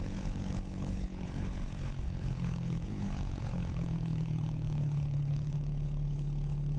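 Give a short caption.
Husqvarna Vitpilen 701's single-cylinder four-stroke engine running through a Shark SRC 4 slip-on exhaust while riding. The revs rise and fall with the throttle through the gears.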